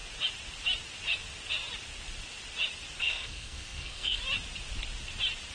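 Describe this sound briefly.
Juvenile pileated woodpecker begging for food from its parent.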